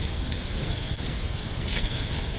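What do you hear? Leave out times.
Sparse raindrops tapping on an umbrella overhead.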